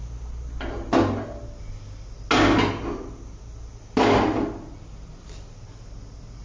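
Three sharp knocks with a short ringing tail, each louder than the last, as a wooden chopping board and utensils are handled and set down on a stainless steel stovetop, over a low steady hum.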